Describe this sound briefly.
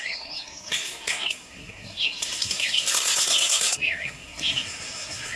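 Airsoft rifle fire: a few single shots.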